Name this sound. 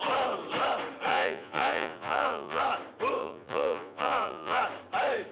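chanting crowd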